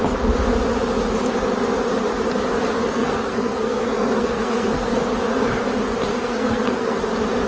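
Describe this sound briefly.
A dense mass of honeybees from a very populous colony buzzing steadily over the open hive, a constant low hum.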